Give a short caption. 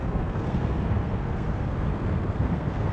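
Wind buffeting the microphone of a camera on a moving car: a steady, deep rushing rumble with no let-up.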